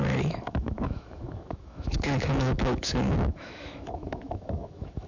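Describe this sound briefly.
Wind rumbling and buffeting on the microphone.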